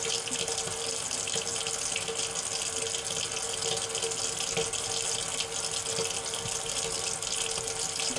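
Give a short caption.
Kitchen sink tap running steadily, the stream splashing into the basin with a steady tone under the splash.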